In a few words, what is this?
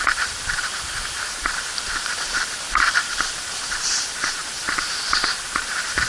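footsteps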